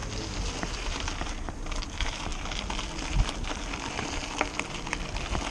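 Bicycle tyres rolling over loose gravel, a continuous crunch with many small crackling clicks of stones.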